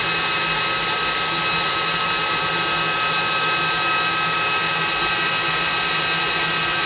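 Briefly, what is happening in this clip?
Aircraft engine heard from inside the cockpit during a takeoff roll: a steady whine of several high tones over a rushing noise.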